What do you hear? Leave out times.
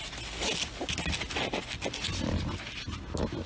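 Handling noise from a catch-can cup and shop rags: scattered clicks and knocks.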